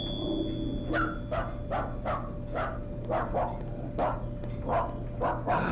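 A chrome counter service bell is struck once and rings out briefly. Right after it, a dog barks over and over, about two to three barks a second.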